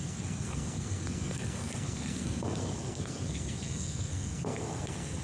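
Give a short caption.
Outdoor natural ambience with a steady high hum, scattered faint clicks and a few short chirps.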